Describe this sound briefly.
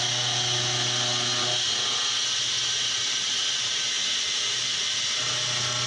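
Milling machine spindle with an end mill cutting 2017 aluminium billet: a steady machining drone with a high hiss and several steady whining tones.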